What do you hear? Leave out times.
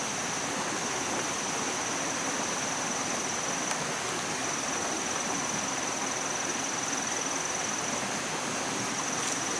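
Rainforest stream rushing over rocks, a steady even hiss of running water.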